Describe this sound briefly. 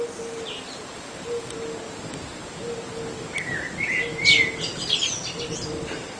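A small songbird singing in short bursts of quick chirping and twittering notes.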